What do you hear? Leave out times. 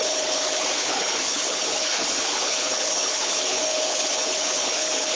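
Steady whooshing machine noise with a faint steady hum and a faint high whine, like an appliance running.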